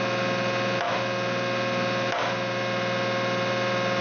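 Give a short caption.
A 1943 metal planer running, with a steady drive hum and whine as its table carries a cast iron straight edge casting past the tool head.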